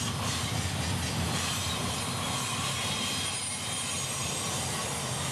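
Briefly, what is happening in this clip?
Canadian National double-stack container train rolling past on its well cars: a steady rumble of steel wheels on rail, with faint high wheel squeals coming and going.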